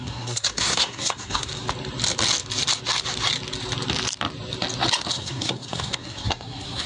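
Knife slicing through a head of raw cabbage on a plastic cutting board: a dense run of crisp crunching cuts.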